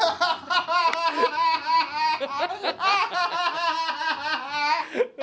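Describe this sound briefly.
Loud, hearty male laughter in long runs of rapid ha-ha pulses.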